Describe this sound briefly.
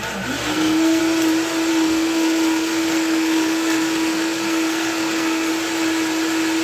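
High-powered countertop blender motor starting up and running, churning soaked tiger nuts and water.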